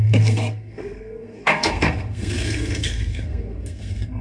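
Stainless steel plate clattering on a countertop: a few knocks, the loudest a little under two seconds in, then a short scrape as it is slid into place.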